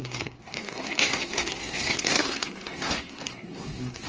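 Crinkling and rustling as a folded parrot-green suit is handled and unfolded onto a wooden table, in irregular bursts.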